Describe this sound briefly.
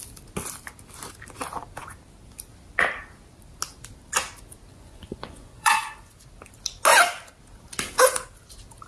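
Glossy slime squeezed out of a soft plastic container and handled, making irregular wet squelches and crackling pops.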